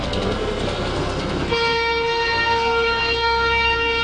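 Small local passenger train running as it pulls into the station, with a steady rumble and rattle. A little under two seconds in, a train horn begins one long, steady blast.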